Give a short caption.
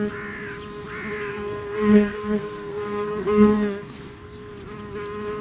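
A flying insect buzzing close to the microphone.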